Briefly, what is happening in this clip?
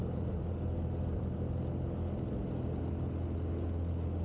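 Jabiru 3300 six-cylinder air-cooled aircraft engine and propeller running steadily, heard from inside the cockpit.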